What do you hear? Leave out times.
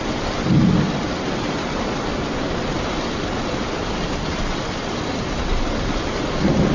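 Steady heavy rain with rolls of thunder.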